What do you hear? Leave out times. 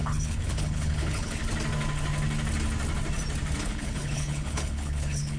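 Domestic sewing machine running steadily, stitching a seam through cotton cloth with a rapid ticking of needle and feed. The machine is skipping stitches, leaving gaps in the seam.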